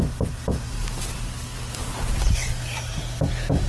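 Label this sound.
knocking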